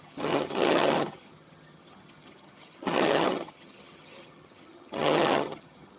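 Electric domestic sewing machine stitching fabric in three short bursts, each under a second long and about two seconds apart.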